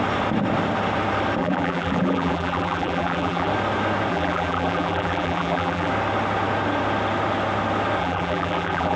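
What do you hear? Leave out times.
KiHa 40-series diesel railcar idling at a standstill, a steady engine hum.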